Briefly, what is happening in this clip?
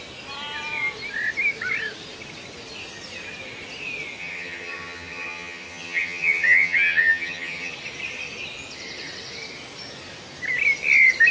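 Birds singing over a steady background hiss.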